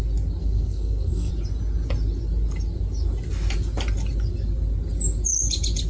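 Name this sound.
sparrow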